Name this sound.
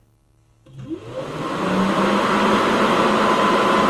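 radiator fan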